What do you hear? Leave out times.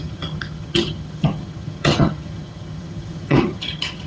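Irregular small clicks and knocks of plastic and metal parts of a Raymarine tillerpilot's drive mechanism being handled and fitted together by hand.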